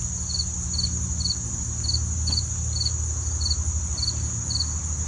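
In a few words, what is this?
insects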